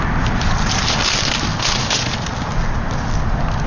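Wind buffeting the microphone in a steady low rumble, with a stretch of crackling, rustling noise between about one and two seconds in, like dry leaves crunching.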